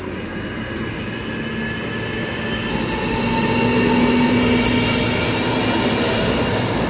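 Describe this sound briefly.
An ES2G "Lastochka" electric multiple unit running past along the platform. Wheels rumble on the rails with several high whining tones over them.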